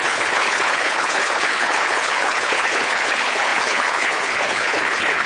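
A large audience applauding steadily: sustained, dense clapping from a full lecture hall after a talk ends.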